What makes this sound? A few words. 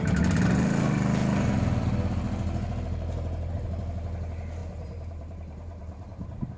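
motorcycle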